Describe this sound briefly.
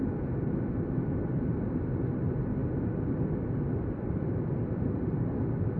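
Steady cabin noise of a jet airliner in flight, heard at a window seat over the wing: an even drone of engines and rushing air, with a few faint steady tones on top, unchanging throughout.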